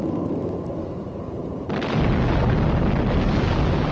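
Atomic bomb test blast: a low rumble, then about two seconds in a sudden, louder rushing noise that carries on, the blast wave arriving after the flash.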